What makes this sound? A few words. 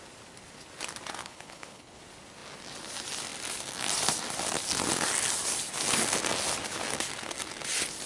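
rubber gloves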